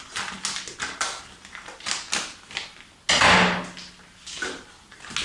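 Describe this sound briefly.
Clear vacuum-sealed plastic bag around a PLA filament spool crinkling and crackling as it is handled and opened, in irregular bursts of sharp crackles.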